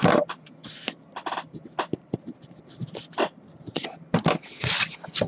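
Trading cards being handled on a tabletop: an irregular string of short scrapes, taps and rustles.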